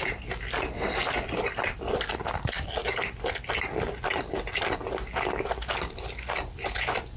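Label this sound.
chewing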